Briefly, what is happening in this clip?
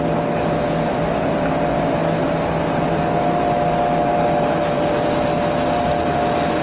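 Steady machinery noise of a research reactor facility.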